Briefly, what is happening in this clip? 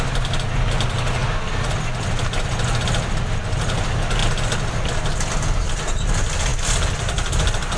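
Steady low drone of an intercity bus's engine and tyre noise, heard from inside the passenger cabin while under way.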